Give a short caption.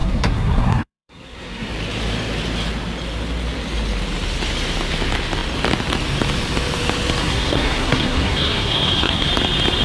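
Steady hiss of rain and tyres on a wet city road as cars pass through a rain-soaked intersection. It opens with a moment of the minibus interior that cuts off abruptly.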